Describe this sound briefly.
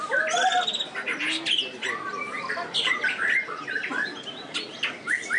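Several caged white-rumped shamas (murai batu) singing at once in a songbird contest: a dense, unbroken mass of overlapping whistled phrases and rapid chattering notes.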